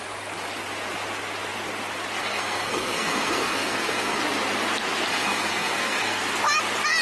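Gentle shore wash on a sandy beach: a steady soft rush of small waves running up over wet sand. Near the end, two short wavering calls cut through.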